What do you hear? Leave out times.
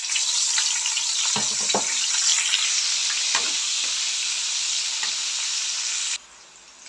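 Garlic, onion and meat frying in hot oil in a steel wok: a steady sizzle with small clinks of stirring.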